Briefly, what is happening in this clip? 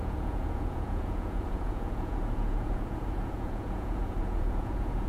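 Cummins NTA855-R1 diesel engine of a KiHa 75 railcar idling steadily while the railcar stands still.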